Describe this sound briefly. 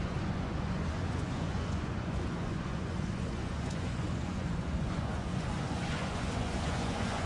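Rainy-night traffic on wet road, a steady rumble and tyre hiss.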